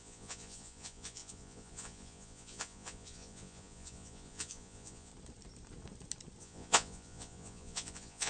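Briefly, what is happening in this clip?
Wood logs burning in a fireplace, crackling: irregular sharp pops and snaps over a low steady rumble of flame.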